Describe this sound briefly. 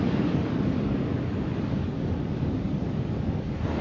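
Ocean surf.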